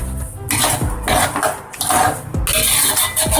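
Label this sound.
kitchen utensil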